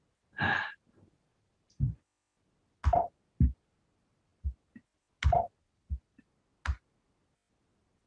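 A short hiss about half a second in, then several sharp clicks and short dull thumps scattered over the next few seconds, with dead silence between them.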